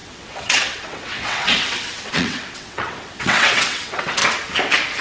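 Handling noise: an irregular series of knocks and clacks, with rustling growing about two thirds of the way through, as a cordless drill and other assembly items are picked up and set down on a hard surface.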